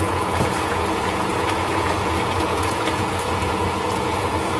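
Steady low mechanical hum over a pan of bamboo-shoot and coconut vegetable soup boiling on a gas stove, with a wooden spatula stirring it.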